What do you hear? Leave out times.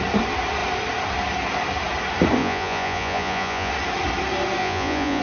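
A heavy squared teak plank being shoved by hand.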